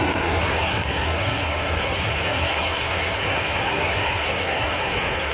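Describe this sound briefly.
Boeing 737-800's CFM56-7B turbofan engines at takeoff thrust as the airliner rolls down a wet runway: a steady jet roar with a high fan whine.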